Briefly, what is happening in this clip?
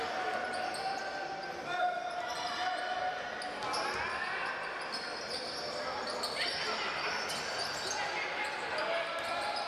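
Live women's basketball game in a large, echoing gym: voices calling and talking over the play, with a basketball bouncing on the hardwood court.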